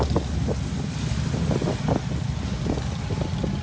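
Motorcycles riding past in a procession with a car passing close by: a steady low engine rumble.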